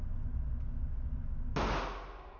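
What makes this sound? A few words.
pistol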